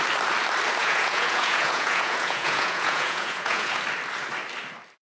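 Audience applauding, easing off near the end and then cut off abruptly.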